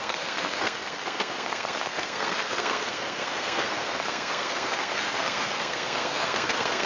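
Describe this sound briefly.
Steady, even hiss-like outdoor ambience at a soccer field, with faint scattered ticks and no clear single event.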